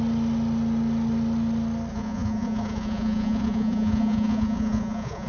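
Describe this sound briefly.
Leaf vacuum's engine running steadily at high speed, a constant droning hum that dips briefly a couple of times.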